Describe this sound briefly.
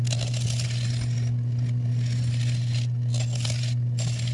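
Nova 3000 wood lathe running with a steady motor hum while a turning tool cuts inside a spinning acacia bowl, shavings scraping and hissing off the wood.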